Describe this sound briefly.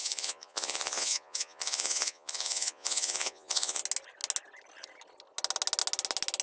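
A steel blade hand-carving a wooden plank.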